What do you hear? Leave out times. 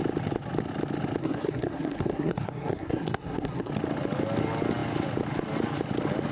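Trials motorcycle's two-stroke engine running at low revs, with irregular throttle blips and pops.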